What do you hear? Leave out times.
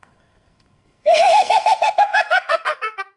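A man's theatrical Joker-style laugh.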